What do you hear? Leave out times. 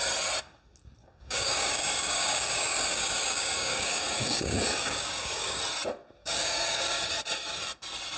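Aerosol can of black rock guard coating spraying into a car's wheel well: a steady hiss in long sprays broken by several short pauses.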